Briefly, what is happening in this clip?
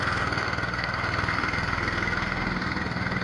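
A 212cc single-cylinder four-stroke engine runs steadily, driving a jet-drive pump that pushes a small aluminium boat.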